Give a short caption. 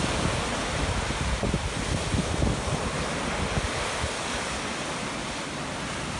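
Small waves breaking and washing up over the sand in a steady rush of surf.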